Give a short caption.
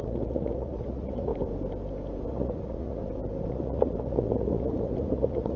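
Nissan Qashqai (J11) engine running at low speed while its tyres crunch over a loose dirt-and-stone track, with a few stones knocking under the car.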